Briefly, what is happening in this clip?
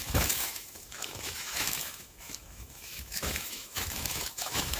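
Snowshoes and boots crunching and shuffling in deep, soft snow in irregular steps.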